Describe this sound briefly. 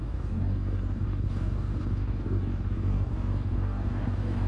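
Motorcycle engine running while the bike is ridden.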